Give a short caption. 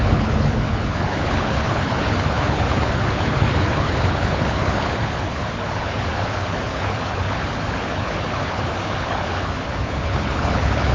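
Shallow forest creek running over gravel and stones.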